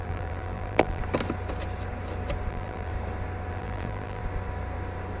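Steady low hum of background noise, with a few short clicks about a second in and again near the end.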